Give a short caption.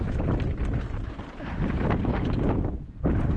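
Wind buffeting a helmet-mounted camera's microphone as a mountain bike rides down a dry dirt track, mixed with tyre noise on loose dirt and the bike's rattles and knocks over bumps.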